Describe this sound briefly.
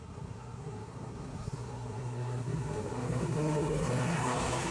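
WDP4D diesel locomotive hauling the Rajdhani Express.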